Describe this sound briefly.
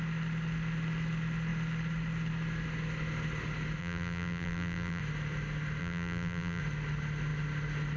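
Vehicle engine and road noise while cruising steadily on an expressway.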